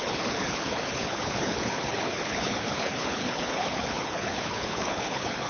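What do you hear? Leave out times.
Fast-flowing muddy floodwater rushing through a flooded street: a steady, even rush of water.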